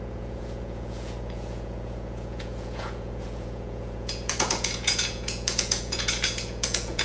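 A hoist's steel chain clinking and rattling in quick, irregular clicks for about three seconds, starting a little past halfway, as the chain is hauled to lift a load. A steady hum runs underneath.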